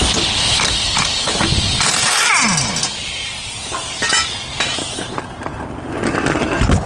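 Pneumatic impact wrench hammering on the mower's blade bolt with the hiss of its air, stopping about two seconds in as the bolt comes loose. After that, a few scattered metal clicks and knocks as the bolt and blade are taken off.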